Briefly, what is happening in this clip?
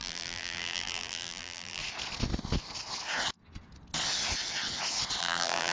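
Compressed air hissing from an air-compressor blow gun, blowing water off a freshly polished motorcycle wheel to dry it. Two long blasts.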